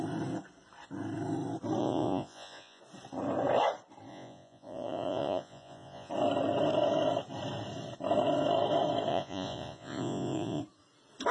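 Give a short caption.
Dog growling in repeated sustained stretches, a few long, broken by three short sharp barks. It is the threat growl of a dog facing its own reflection in a mirror, which it takes for a rival dog.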